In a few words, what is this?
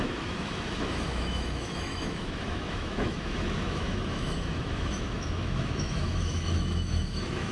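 electric locomotive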